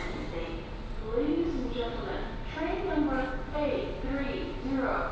THSR Hsinchu, Zhubei City - At the station
At the station